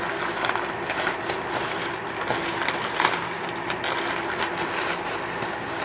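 Clear plastic packaging crinkling and rustling as a parcel is handled and opened, with many small irregular crackles over a steady background hiss and faint hum.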